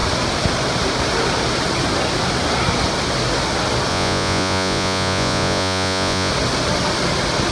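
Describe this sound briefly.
Steady rush of water falling over a rock-wall waterfall.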